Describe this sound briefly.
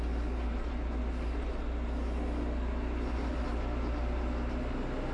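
Tractor engine running steadily under load, heard from inside the cab, with a constant low rumble.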